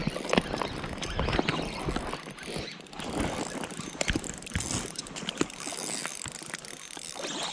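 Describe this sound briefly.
Spinning reel being cranked while playing a hooked fish, its gears giving quick, irregular clicking and whirring.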